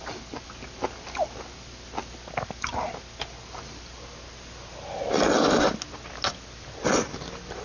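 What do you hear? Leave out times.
Close-miked eating of cold raw squid strips and vegetables in spicy broth (mulhoe): chewing and slurping with many small wet mouth clicks. There are a few louder noisy bursts.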